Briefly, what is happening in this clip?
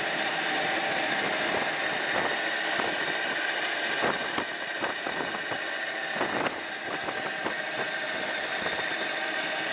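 Open tarabita cable-car cage travelling along its steel cable: a steady rushing whir with a faint held tone, and a few scattered clicks.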